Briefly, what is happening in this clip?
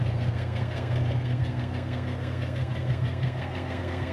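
Turbocharged diesel pulling tractor idling at the starting line with a high whine slowly climbing in pitch.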